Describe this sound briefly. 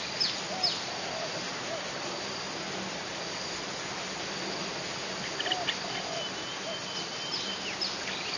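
Steady high-pitched trilling of insects from the swamp grassland.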